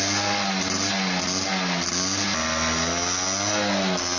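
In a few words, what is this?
motorcycle engine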